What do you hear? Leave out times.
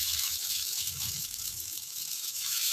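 Semolina handvo batter sizzling in hot oil on an iron tawa as a steel ladle spreads it out.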